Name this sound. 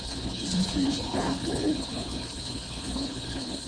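water tap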